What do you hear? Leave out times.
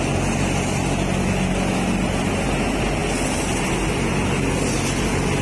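Steady mechanical drone of a broiler house's ventilation fans.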